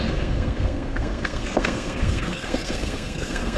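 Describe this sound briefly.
Wind buffeting the camera microphone over the rumble of a Canyon Strive enduro mountain bike rolling on a dirt trail, the bike rattling over the ground.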